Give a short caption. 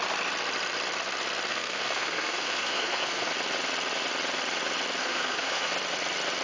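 418cc single-cylinder Chinese air-cooled diesel engine running steadily at high revs, loud and not running quite right; the owner suspects the valve clearance.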